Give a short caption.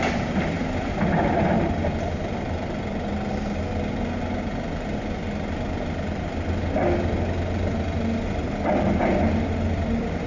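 Excavator's diesel engine running steadily as a low rumble, with several loud clanks from the machine at work.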